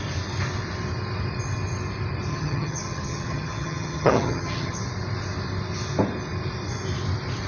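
Outdoor woodland chorus of small birds and insects: short, high chirps repeating every half second or so over a low steady rumble. A sharp knock sounds about three and a half seconds in and a softer one about five and a half seconds in.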